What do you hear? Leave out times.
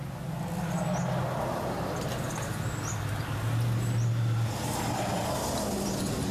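A vehicle engine running, its low hum wandering in pitch, with a few light clicks over it.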